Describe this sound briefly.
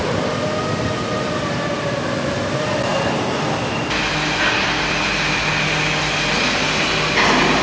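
Engine assembly line noise in a car plant.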